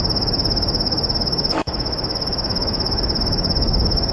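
Crickets trilling steadily in a high, rapidly pulsing note over a low background hiss, with a brief click and dropout a little under two seconds in.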